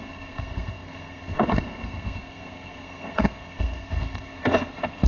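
Computer keyboard keystrokes: about seven separate, sharp key clicks, some in quick pairs, as commands are typed into a command prompt.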